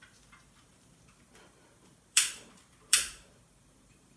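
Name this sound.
lighter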